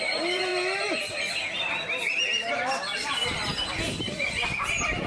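Cucak ijo (green leafbird) singing among many other caged songbirds, a dense tangle of overlapping whistles, chirps and descending trills. A rougher, noisier patch comes in past the middle.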